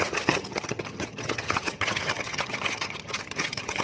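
Clear plastic packaging crinkling and rustling irregularly as hands unwrap a gold bangle from it.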